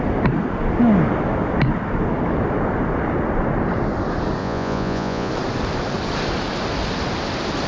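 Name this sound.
ocean surf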